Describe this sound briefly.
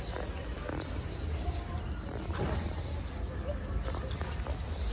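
Outdoor ambience.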